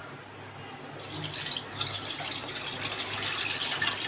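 Milk being poured from a plastic bowl into a metal pan: a steady splashing pour that starts about a second in and grows louder.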